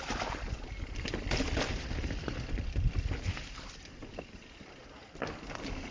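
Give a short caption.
Mountain bike being ridden over a dirt and rock trail: continuous tyre and riding noise broken by frequent irregular knocks and rattles.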